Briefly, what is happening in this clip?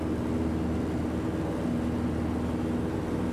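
Steady drone of a Piper light airplane's piston engine and propeller, heard from inside the cabin in flight.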